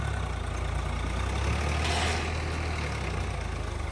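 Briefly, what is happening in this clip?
Tractor diesel engine running, its level swelling and easing as the load changes.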